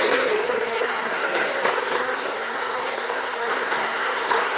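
Tractor-trailer's diesel engine idling steadily, heard as the cab door is opened and the driver climbs out, with a few light knocks and clicks along the way.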